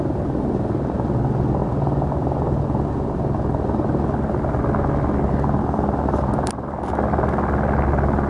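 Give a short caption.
Light single-rotor helicopter flying steadily: a continuous low rotor and engine hum.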